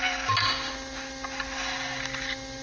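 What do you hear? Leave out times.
Experimental electroacoustic recording: a steady electrical hum of several held tones, broken by scattered sharp clicks and short crackles.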